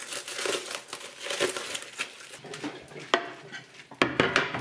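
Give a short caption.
Crisp lettuce being cut with a knife and pulled apart on a wooden cutting board, the leaves crunching and snapping.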